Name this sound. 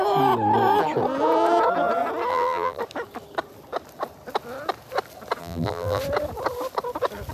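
chicken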